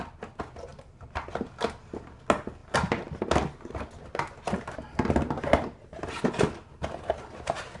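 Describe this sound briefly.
Cardboard packaging rustling and scraping as pump parts are lifted out of their box, with irregular light knocks and clicks of metal and plastic parts being handled.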